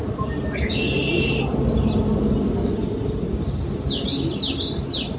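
A small bird chirping faintly: a short call about half a second in, then a quick run of rising-and-falling chirps near the end, over low background noise.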